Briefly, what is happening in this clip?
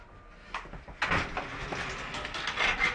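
A door being opened and handled, with scuffs and rustles of someone moving through it.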